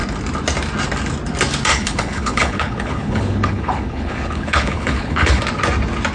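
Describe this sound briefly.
Cardboard and paper packaging being handled: irregular light clicks, taps and rustles as inserts are lifted out of a cardboard box compartment.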